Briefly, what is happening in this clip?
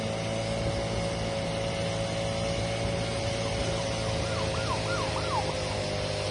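Motorised stand-up scooters running at a steady cruise: a continuous motor whine whose pitch drifts slowly up and down with speed, over a steady rush of road and wind noise.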